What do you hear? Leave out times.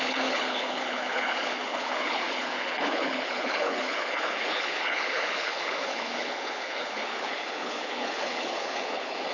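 Jet ski engine running at a distance, a steady drone with a faint high whine over the wash of water.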